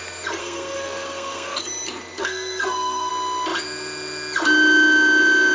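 Stepper motors of an Anycubic i3 Mega 3D printer whining as the print head travels, in a string of short moves each held at its own steady pitch. The pitch jumps at every change of move, the last and loudest move runs near the end, and then it cuts off suddenly.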